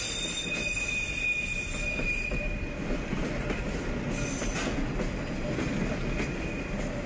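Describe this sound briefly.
Freight wagons of an empty container train rolling past close by: a steady rumble of steel wheels on the rails.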